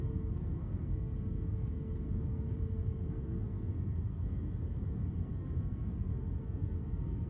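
Airbus A320 cabin noise on final approach, heard from inside beside the wing: a steady rumble of the engines and airflow over the extended flaps. A faint steady hum sits above it and fades out about halfway through.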